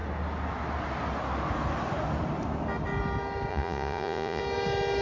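Passing traffic and tyre noise, then about three seconds in an approaching truck's air horn sounds one long, steady blast that grows louder.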